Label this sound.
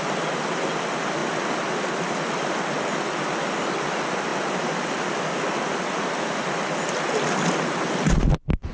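river water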